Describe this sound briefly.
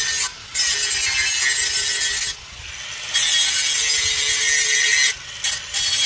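Handheld angle grinder sharpening a steel lawn mower blade held in a vise.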